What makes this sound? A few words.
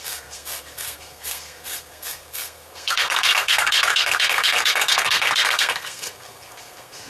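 spray paint can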